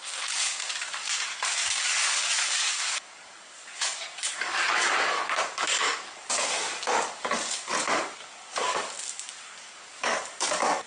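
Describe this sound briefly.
Kitchen handling sounds: scattered clinks, clatter and stretches of hiss as food is taken from a refrigerator and rice is scooped from a rice cooker.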